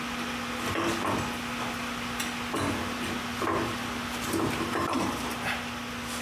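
Irregular metal clunks and knocks, about six in all, as the old A/C compressor is wrestled loose and lifted out of the truck's engine bay, knocking against its mounts and nearby engine parts. A steady low hum runs underneath.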